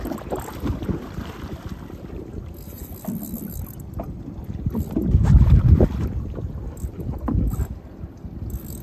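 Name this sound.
wind noise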